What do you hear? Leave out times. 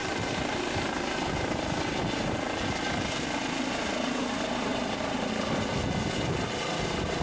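Eurocopter EC135 air-ambulance helicopter lifting off and climbing away: turbine whine and rotor chop with a steady high whistle.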